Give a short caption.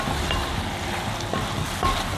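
Pork and chillies sizzling in a clay pot while being stir-fried with a wooden spatula, over a steady frying hiss. The spatula scrapes and knocks against the pot.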